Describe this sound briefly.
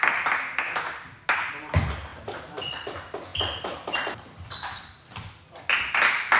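Table tennis rallies: the celluloid ball clicks rapidly against the bats and the table, and many hits leave a short high ping.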